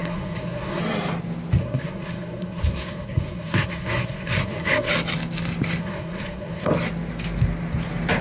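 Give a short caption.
Knife slicing through a bluefin tuna collar on a cutting board.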